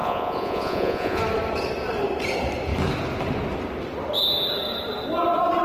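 Futsal match in an echoing indoor hall: the ball thudding on the court amid voices, then a referee's whistle blown once, for about a second and a half, starting about four seconds in.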